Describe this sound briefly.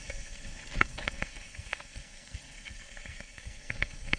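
Mountain bike rolling fast down a gravel track: tyres crunching on gravel.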